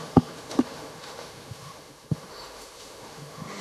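A few faint, short knocks and thumps over a quiet hall: two close together near the start and one more a little past the middle. They are handling noise from a handheld microphone.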